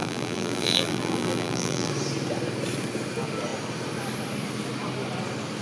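Indistinct voices in the background over a steady low rumble, with one brief sharp high-pitched sound about half a second in.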